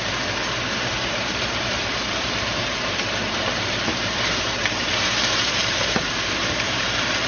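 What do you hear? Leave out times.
Rice and chicken thighs sizzling in a nonstick frying pan while a spatula stirs them, with a few sharp taps of the spatula against the pan, over a steady mechanical hum.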